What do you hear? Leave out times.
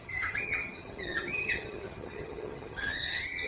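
Caged cockatiels chirping and calling.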